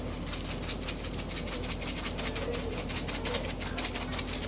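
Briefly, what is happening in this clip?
Seasoning shaker shaken over raw pork ribs, the granules rattling in the bottle and pattering onto the meat in quick, continuous shakes.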